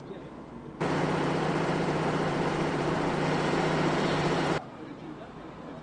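Test-site warning horn: one loud, steady, low tone that starts abruptly about half a second in and cuts off abruptly nearly four seconds later.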